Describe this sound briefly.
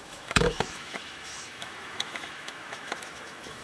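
Sharp, scattered clicks and knocks of handling a grey plastic weatherproof in-use outlet cover as it is fitted over an outdoor GFCI outlet box and screwed down with a hand screwdriver.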